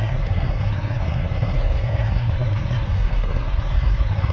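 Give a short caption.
Motorcycle engine running steadily with a heavy low rumble and clatter.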